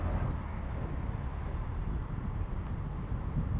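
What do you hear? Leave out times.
Steady street traffic noise from passing vehicles, with wind rumbling on the microphone of a moving bicycle.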